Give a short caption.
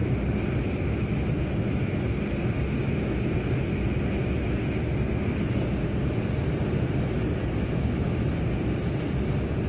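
Cabin noise of a KLM Cityhopper Embraer regional jet at takeoff thrust: the turbofan engines run with a steady rushing noise and a high whine as the plane goes from its takeoff roll on the runway into the climb.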